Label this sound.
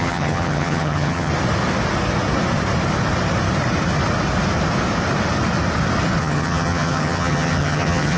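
ocean waves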